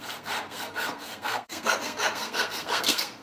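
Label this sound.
hand saw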